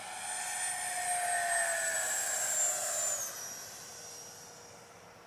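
80mm electric ducted-fan RC jet on a fast low pass: the fan's whine grows louder to a peak about one and a half seconds in, drops in pitch as the jet goes by, then fades away.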